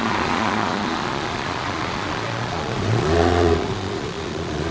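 Audi R8 V10 Plus's V10 engine running at low revs as the car pulls away slowly, with a short rise in revs about three seconds in and another near the end.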